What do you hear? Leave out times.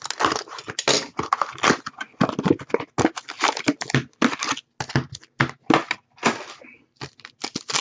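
A cardboard hockey card box being opened and its foil card packs handled and torn open: dense paper-and-foil crinkling and tearing with sharp clicks and taps.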